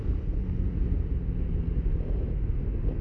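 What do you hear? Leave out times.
Honda CB Twister 250's single-cylinder engine running while riding, mixed with wind and road noise.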